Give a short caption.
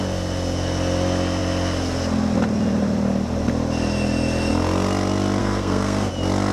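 Linhai 400S Dragonfly ATV engine running, its revs rising and falling repeatedly.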